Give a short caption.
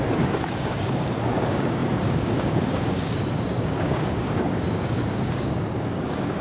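Steady low rumble of a passenger ferry's diesel engines and churned water as the boat passes close by, with some wind on the microphone.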